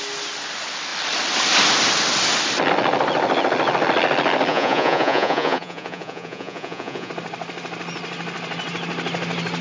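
A loud rushing noise swells and then cuts off abruptly about five and a half seconds in. From then on a helicopter's rotor chops steadily over a low engine hum.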